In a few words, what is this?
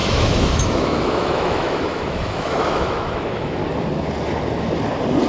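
ocean waves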